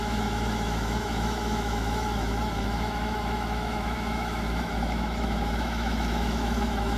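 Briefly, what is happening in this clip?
Heavy construction-machine diesel engine running steadily.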